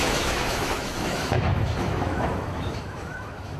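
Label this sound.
rocket launcher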